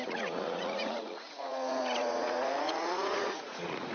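Motorcycle engine running under throttle while riding. Its pitch sags about one and a half seconds in, then climbs steadily for about two seconds.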